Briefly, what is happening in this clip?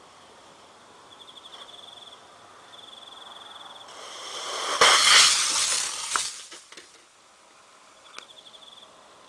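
A small rocket motor on a toy truck ignites and burns.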